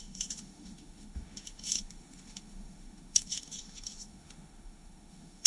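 Metal climbing hardware, a nut and carabiners, clinking in scattered light metallic clicks, with a few short clusters and one sharper click near the end.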